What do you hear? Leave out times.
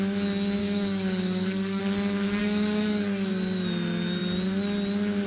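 A multirotor drone's propellers and electric motors humming steadily, heard loud from its onboard camera.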